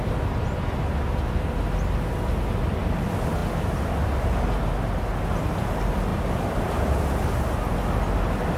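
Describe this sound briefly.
Strong steady wind with a deep rumble, over the wash of choppy open water; a faint steady hum lies underneath.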